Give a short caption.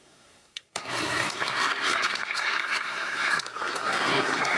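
Caster sugar poured into a glass bowl with a short hiss.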